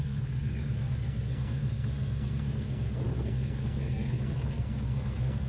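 Truck engine running steadily with a deep rumble.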